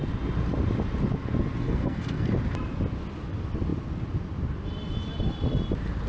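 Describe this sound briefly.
Auto-rickshaw engine running steadily under way, with wind buffeting the microphone and the surrounding street traffic.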